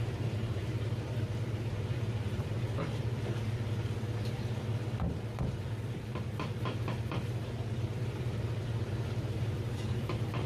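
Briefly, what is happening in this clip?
Steady low mechanical hum, with a knife tapping and clicking on a plastic cutting board as cutlassfish fillets are sliced for sashimi.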